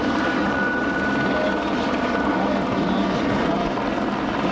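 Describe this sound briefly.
Eurocopter AS350 Écureuil helicopter hovering low overhead: steady rotor and turbine noise with a thin, constant high whine.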